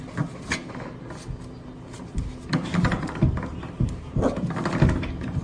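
Spring doorstop at the foot of a door twanging and rattling as a puppy bats it with its paw, several sharp low boings in the second half.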